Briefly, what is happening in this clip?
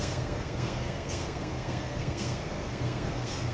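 Machinery engine running steadily with a low, even hum, cut through by short hissing bursts at uneven intervals.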